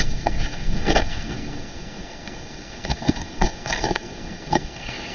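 Handling sounds from sanding discs and a cordless orbital sander being picked up and moved about: scattered rustles, light knocks and clicks, the sharpest a little under three and a half seconds in.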